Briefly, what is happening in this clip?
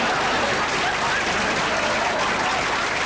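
Studio audience applauding steadily.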